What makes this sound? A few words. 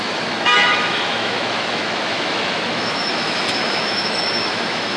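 car horn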